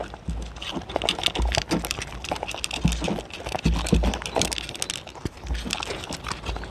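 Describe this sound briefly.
Dogs eating horse-meat kibble from wooden bowls right at a microphone: quick irregular crunching, lapping and licking clicks, with now and then a muffled knock of a muzzle against the bowl.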